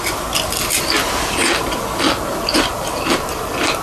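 Crisp tempura of young tara-no-me (Japanese angelica-tree shoots) being chewed, a run of short, sharp crunches about two a second.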